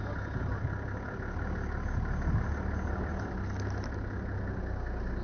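Safari vehicle's engine running steadily just after being started.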